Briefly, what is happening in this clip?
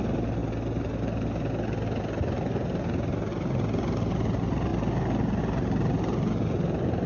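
Fast-flowing floodwater and falling rain: a steady low rushing noise that holds at one level throughout.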